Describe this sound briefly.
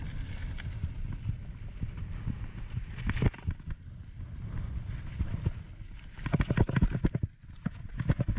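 Mountain bike rolling fast down a dirt and rock trail: wind rumbling on the microphone, with tyres on the ground and the bike rattling and knocking over bumps.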